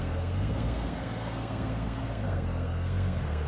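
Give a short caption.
New Holland 3630 tractor's three-cylinder diesel engine running under load as it pulls a cultivator through wet mud. Its note dips and rises several times as it works.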